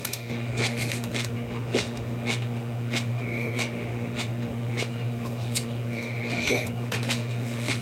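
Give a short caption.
A man chewing fresh hot pepper pods.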